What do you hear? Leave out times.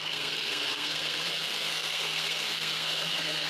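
Small DC electric motor driving a homemade three-cylinder model engine's crankshaft and gears.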